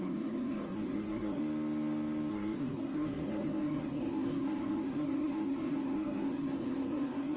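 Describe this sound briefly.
Motorboat engine running at a steady, unchanging speed while towing a tube, with the rush of water and wake underneath.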